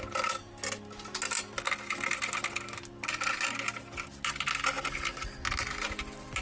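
Irregular clicks and light metallic clatter as the sheet-metal cover and brackets of a solar inverter are handled and screwed on.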